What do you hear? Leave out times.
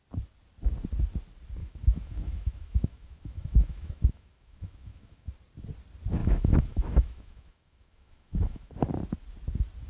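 Irregular low thumps and rumbling rubs in bursts with short pauses, the handling noise of a phone being gripped and moved against its microphone.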